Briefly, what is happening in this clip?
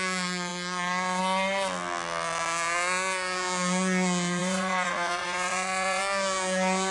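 Control-line model airplane's two-stroke glow engine running at high revs in flight: a steady buzzing whine that sags and rises in pitch a few times as the plane circles and manoeuvres.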